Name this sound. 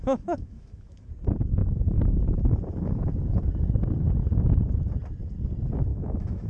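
wind noise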